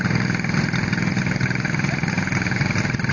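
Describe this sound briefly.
Racing kart's four-stroke F400 engine idling steadily while the kart stands still, with other karts' engines running around it.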